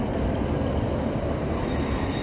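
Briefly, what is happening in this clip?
Northern Class 156 Sprinter diesel multiple unit running slowly into the platform: underfloor diesel engines and wheels rumbling on the rails, with thin high wheel squeal as the carriages pass.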